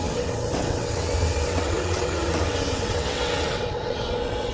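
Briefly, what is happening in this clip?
Small electric motors and gearing of a Huina 1593 radio-controlled model excavator whirring as the boom, arm and bucket move, the pitch rising and falling with each movement over a steady hum, with a few sharp clicks.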